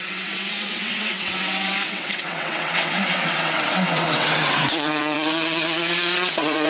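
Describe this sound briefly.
Citroën DS3 R5 rally car's turbocharged four-cylinder engine driven hard at full throttle as the car comes past, its note climbing and stepping.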